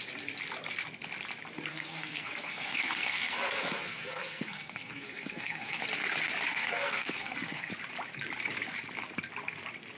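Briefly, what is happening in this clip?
Ducks splashing and bathing in a small pool, with water sloshing and bursts of wing-flapping.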